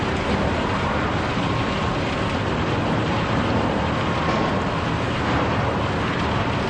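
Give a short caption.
Steady din of a sawmill: the circular head saw and mill machinery running.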